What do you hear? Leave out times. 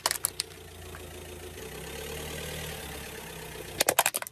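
A car's tyre rolls slowly over household objects on asphalt: white saucers, a brown plastic basket and a blue plastic item. Each one breaks with a cluster of sharp cracks and snaps. Under the crushes runs the steady low hum of the idling car engine, its level jumping at several cuts.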